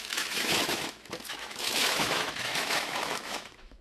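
Baked cookies being scraped off a parchment-lined baking sheet into a trash can: a dense run of paper crinkling, scraping and crunching that dies away near the end.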